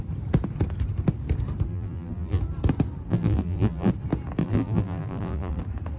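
Fireworks display: a continuous barrage of aerial shell bursts, several sharp bangs a second over a steady rumble.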